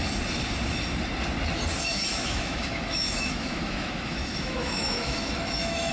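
Freight train wagons rolling away over the rails: a steady rumble of wheels on track, with faint thin high-pitched wheel squeals coming and going.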